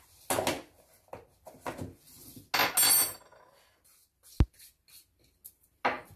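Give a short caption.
Spoon knocking and clinking against a bowl and ingredient containers while batter ingredients are measured in: a run of separate taps.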